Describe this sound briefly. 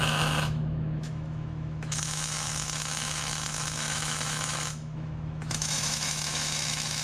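Arc welder laying a series of tack welds on steel hitch hinges.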